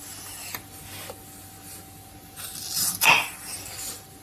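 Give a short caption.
Kitchen knife cutting strawberries on a wooden chopping board.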